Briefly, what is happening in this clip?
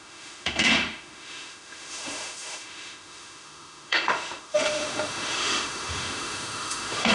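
Cooking in a frying pan.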